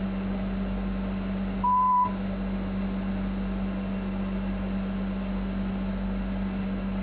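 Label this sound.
parrot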